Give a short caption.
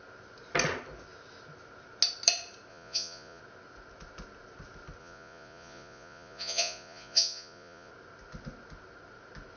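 Table knife clinking against a small jar and tapping on a wooden cutting board while spreading onto bread slices.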